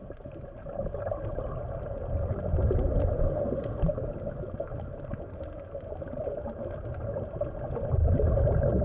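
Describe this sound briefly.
Scuba divers breathing through regulators, heard underwater.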